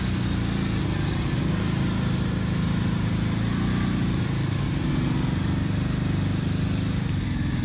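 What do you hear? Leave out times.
ATV engine running under way, its pitch rising and falling as the throttle is worked.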